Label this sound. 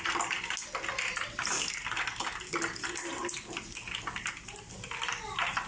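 frying oil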